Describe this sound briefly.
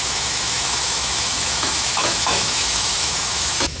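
Sliced smoked pork belly sizzling on a hot flat-top griddle, its fat starting to render, while a metal spatula scrapes and spreads the slices.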